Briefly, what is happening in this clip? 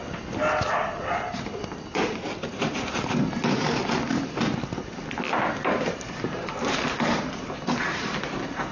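Cardboard shipping box being torn open by hand: packing tape ripped off and cardboard flaps scraped and rustled, in a run of irregular short rips and knocks.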